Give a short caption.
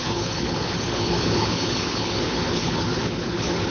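Electric arc welding on steel plate: a steady, dense crackle from the arc, with faint steady humming tones underneath.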